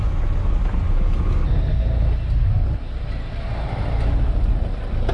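Car driving, heard from inside the cabin: a steady low rumble of engine and road noise, with a brief click near the end.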